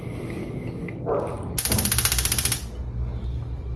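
Rapid run of clicks lasting about a second, near the middle: a gas stove's electric igniter sparking to light a burner.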